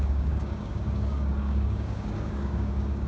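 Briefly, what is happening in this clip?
Wind buffeting the microphone with a low rumble over harbour water lapping at a wharf's pilings.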